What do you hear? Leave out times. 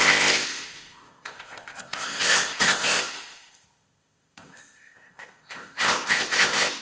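Cordless impact wrench running bolts on the clutch pressure plate of an air-cooled VW Beetle engine, in about a dozen short bursts with pauses between as it moves from bolt to bolt.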